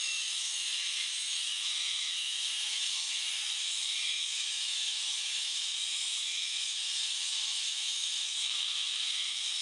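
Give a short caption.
Angle grinder with a 2.5 mm disc grinding the steel edge of an axe held in a vise: a steady, loud hissing rasp of abrasive on metal over the motor's whine.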